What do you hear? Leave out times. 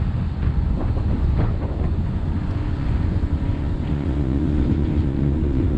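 Wind rushing over the microphone of a GoPro on a moving motorbike, a steady low rumble.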